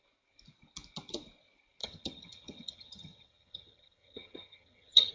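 Typing on a computer keyboard: a run of light keystrokes, followed near the end by one sharper, louder knock.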